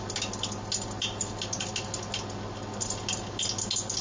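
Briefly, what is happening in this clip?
Mineral oil heated just past 100 °C crackling with many small, irregular pops as trapped moisture boils out of submerged laser-sintered nylon pieces.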